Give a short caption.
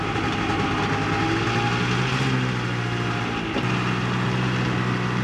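Snowmobile engine running steadily while riding, heard from the driver's seat, its pitch stepping slightly up and down a few times, over a steady rushing noise.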